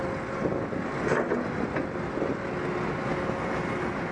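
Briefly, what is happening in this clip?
Diesel engines of a tracked excavator and a tracked dumper running steadily, with a steady hum in the background and a few knocks from debris being handled.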